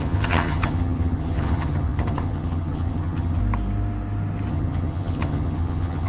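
Crisp fried shallots crackling as a hand scoops and stirs them inside a plastic bag, with the bag's plastic crinkling; a denser rustle just under half a second in. A steady low hum runs underneath.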